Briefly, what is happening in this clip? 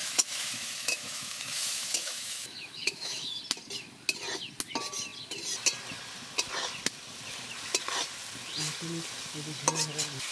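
Sliced onions and chilli paste sizzling in a metal wok while a metal spatula stirs and scrapes them, with frequent sharp clicks of the spatula against the pan.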